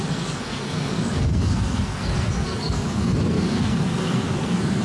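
Outdoor ambience: wind rumbling unevenly on the microphone, with a few faint bird chirps.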